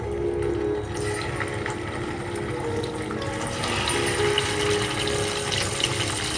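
Hot oil sizzling in a frying pan as whole boiled eggs are dropped in to fry, with small crackles; the sizzle builds and grows louder about three and a half seconds in as more eggs go in.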